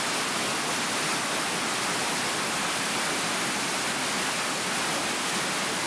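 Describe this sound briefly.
Mountain river cascading over mossy boulders: loud, steady rushing of white water.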